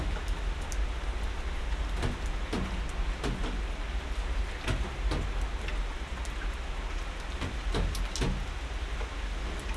under porch of the restaurant
the city, the country & me: july 17, 2012
99 facets of rain
Berlin, Germany